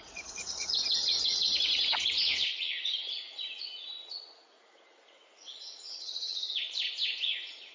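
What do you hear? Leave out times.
Songbird nestlings begging for food in the nest.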